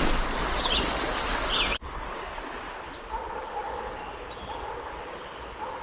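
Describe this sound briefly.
Outdoor ambience: birds chirping over a steady hiss.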